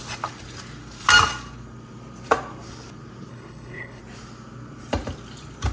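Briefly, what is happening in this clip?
Scattered clinks and knocks of kitchen utensils and dishes being handled and set down on a countertop.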